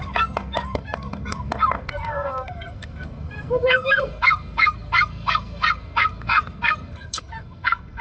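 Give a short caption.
Puppy yipping: a quick run of short high-pitched yips.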